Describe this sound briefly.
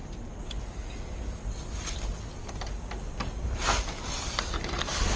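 A ring of keys jangling, with scattered clicks and knocks of door-lock hardware being handled.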